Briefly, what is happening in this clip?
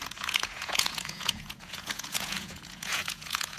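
Stack of paper sticker sheets and plastic sleeves rustling and crinkling as they are flipped through by hand, with irregular crackles.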